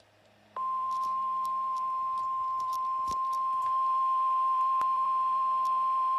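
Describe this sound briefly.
The NOAA Weather Radio warning alarm, a single steady 1050 Hz tone, sounding from a Midland weather alert radio's speaker during the Required Weekly Test.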